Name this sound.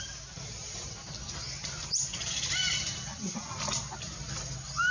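monkey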